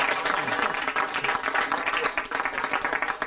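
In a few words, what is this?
audience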